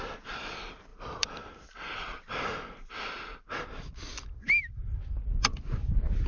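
Hard breathing and footsteps crunching in deep snow, in a run of short strokes. A single brief high chirp comes about four seconds in, then a louder low rumble of wind on the microphone for the last couple of seconds.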